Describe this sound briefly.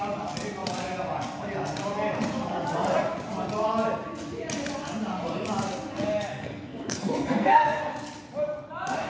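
Repeated sharp thuds and taps of feet kicking a jianzi shuttlecock back and forth, over steady background chatter of voices.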